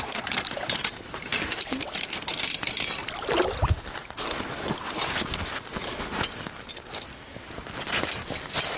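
Water splashing and sloshing around waders in a shallow creek, with metal clinks and rattles of a steel trap and its wire being handled.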